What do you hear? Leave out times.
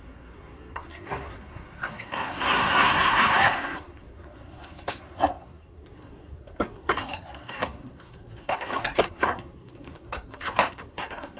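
Roof tiles scraping as they are slid into place over steel roof battens.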